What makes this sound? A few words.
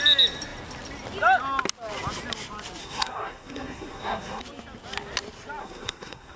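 shouting voices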